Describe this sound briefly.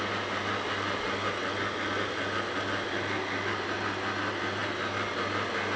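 Electric stand mixer starting up and running steadily at high speed, its whisk beating egg whites in a stainless-steel bowl for an Italian meringue, with hot sugar syrup poured in as it runs. A loud, even whir with a steady hum under it.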